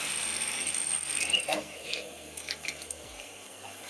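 Sewing machine running steadily, cutting off abruptly about one and a half seconds in, followed by scattered light mechanical clicks.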